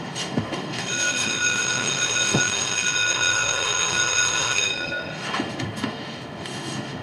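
A high, steady ringing of several tones sounding together, held for about four seconds and cutting off suddenly, with faint scattered knocks around it.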